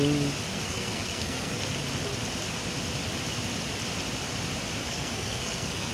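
Steady rushing, splashing water from pond aerators churning the surface of a fishing pond. A brief bit of a man's voice comes right at the start.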